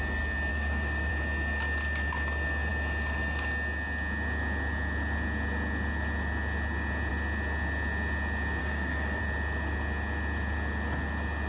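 Class 375 Electrostar electric multiple unit standing at the platform: a steady high-pitched whine held on one note over a low hum, with a few faint clicks about one and a half to three and a half seconds in.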